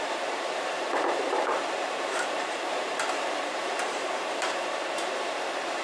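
A pot of water at the boil on a gas hob, a steady hiss, with scattered light clinks of a metal slotted spoon against the stainless steel pot as the carrots are stirred, a quick cluster of them about a second in.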